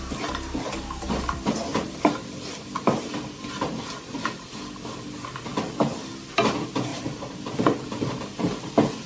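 Wooden spatula stirring and scraping crumbled tempeh around a non-stick wok, with irregular knocks of the spatula against the pan over a sizzle of frying.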